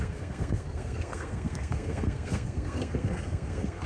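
Wind buffeting the microphone outdoors: a steady low rumble with scattered faint ticks.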